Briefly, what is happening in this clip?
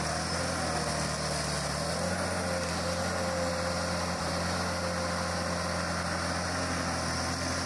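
Timberjack wheeled forestry harvester's diesel engine running steadily under load, with hydraulic whine as the harvester head grips and feeds a log.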